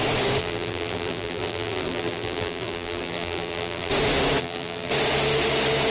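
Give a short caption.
Small toy-grade quadcopter drone's electric motors and propellers buzzing loudly and steadily, heard through the drone's own onboard camera. The pitch wavers up and down as the drone hovers and manoeuvres.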